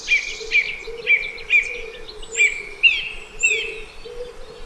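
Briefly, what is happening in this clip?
A chorus of wild birds chirping and calling: many overlapping short chirps, rapid trills and whistles, with a lower, repeated wavering call underneath.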